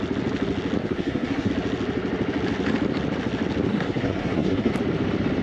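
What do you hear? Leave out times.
Motorcycle engine running steadily while riding, a dense, even pulsing with a haze of road and wind noise over it.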